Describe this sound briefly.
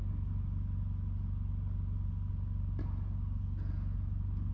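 Tennis ball being hit back and forth in a rally.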